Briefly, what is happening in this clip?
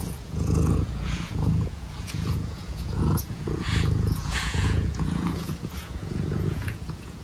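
Tabby-and-white domestic cat purring: a faint, low rhythmic rumble that comes in repeated pulses.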